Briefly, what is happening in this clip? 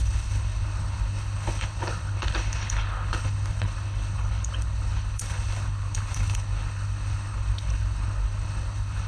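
Scattered light clicks and scrapes of small tools being handled on a repair workbench, over a steady low electrical hum.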